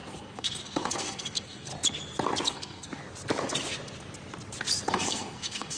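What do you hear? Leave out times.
Tennis rally on a hard court.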